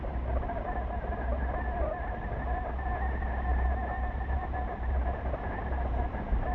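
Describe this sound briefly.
Wind rushing over a camera mounted on a hang glider in flight: a steady low buffeting rumble with two even, steady whistling tones over it.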